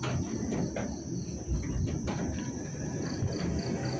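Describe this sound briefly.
Insects chirping.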